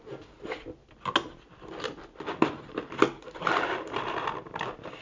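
Cardboard box being opened by hand, the inner box sliding out of its sleeve: a series of light taps and clicks of cardboard, with a longer scraping rub about three and a half seconds in.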